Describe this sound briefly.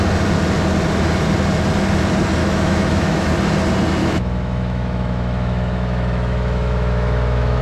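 Diesel engines of a LeeBoy 8500 asphalt paver and the dump truck feeding its hopper, running loud and steady.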